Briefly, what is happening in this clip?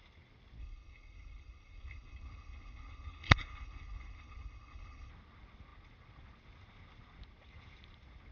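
Water rushing past the hulls of an F-22R trimaran under sail, with wind on the microphone.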